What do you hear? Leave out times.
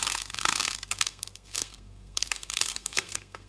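Hands squeezing and stretching slime.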